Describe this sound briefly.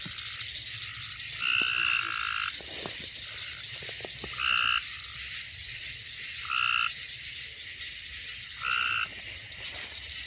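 Frogs calling at night.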